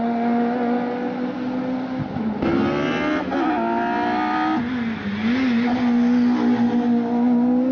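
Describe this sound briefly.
Honda hatchback race car in the 1601–2000 cc touring class, its engine revving hard up through the gears: the pitch climbs steadily, drops at each shift and climbs again. Several passes follow one another with abrupt cuts between them.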